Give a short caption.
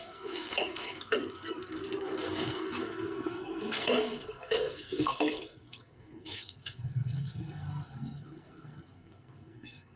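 Boiling tamarind water with rice in a pressure cooker, the liquid sloshing and splashing in short bursts, with a few sharp knocks.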